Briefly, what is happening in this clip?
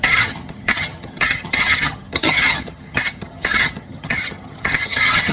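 Spatula scraping and stirring in a cooking pan.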